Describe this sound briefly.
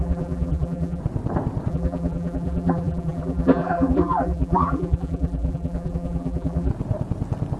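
A pause in a man's talk on a digitized old cassette recording.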